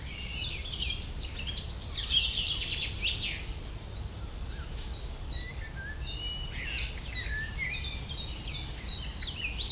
Pyrimont, France - Living forest
Living sound of the forest, with a lot of blackbirds talking between them, a few planes and a few sounds from the nearby village. The forest in this place is an inextricable coppice !